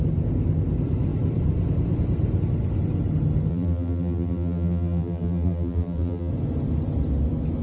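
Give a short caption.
Cabin noise inside a moving NEFAZ 5299 city bus: its Cummins ISBe diesel engine running steadily while cruising, under a constant low rumble of road and tyre noise.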